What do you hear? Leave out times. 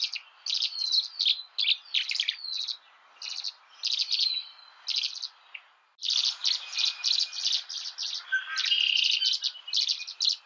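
Small birds chirping and tweeting in quick, repeated high calls, some as short falling notes.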